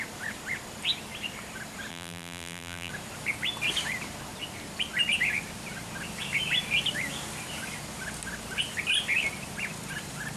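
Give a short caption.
Red-whiskered bulbuls calling.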